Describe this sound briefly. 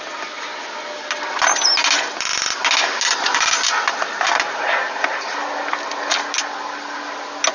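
Hardwood workpieces knocking and clattering on a tiled bench as the parts of a small box are fitted together.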